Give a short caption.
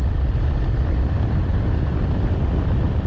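Kawasaki Ninja 400 parallel-twin motorcycle riding at a steady cruise. Its engine note mixes with wind rushing over the camera microphone.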